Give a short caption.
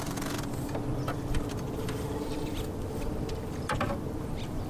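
Sharp knocks of a landing net and a caught catfish against a small aluminium boat as the fish is brought aboard and handled.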